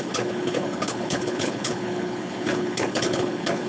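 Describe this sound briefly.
Microwave popcorn bag popping inside a running microwave oven: many sharp, irregular pops over the oven's steady hum.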